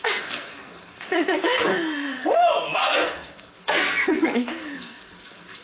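Kitchen tap running into the sink as a man bends over it to rinse out his mouth burning from ground red pepper, with loud wordless cries and laughter rising and falling over the water, twice swelling up.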